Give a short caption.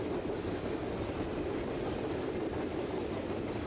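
Freight cars of a coke train rolling steadily past at track speed, their wheels clacking over rail joints.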